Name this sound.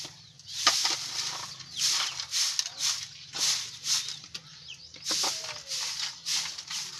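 broom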